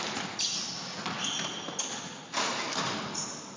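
Basketball thumping on a hard gym floor several times, with short high sneaker squeaks between the bounces, echoing in the hall.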